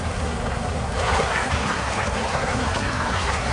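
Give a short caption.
Meltwater running and trickling among melting snow and ice.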